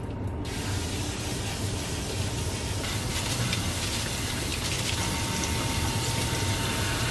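Kitchen faucet running water through rice in a mesh strainer and splashing into a stainless steel sink, a steady hiss after a brief dip in the first second.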